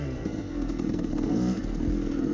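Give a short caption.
Yamaha YZ250 two-stroke dirt bike engine revving up and down as it is ridden, heard on board the bike.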